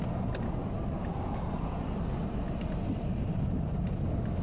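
Steady low roar of wind from a large tornado close by, with a car passing on the wet road and a few sharp clicks.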